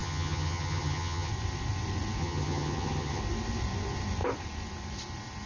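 A steady low machine hum with a faint hiss, and one sharp knock about four seconds in, the loudest sound.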